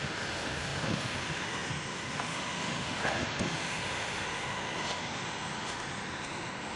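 SUV engine idling steadily, with a few light clicks over it.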